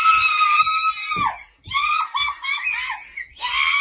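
A child's high-pitched scream held for about a second and a half, followed after a short break by a run of short, high squeals.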